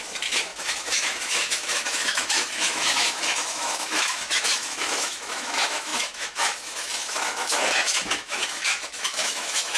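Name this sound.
balloon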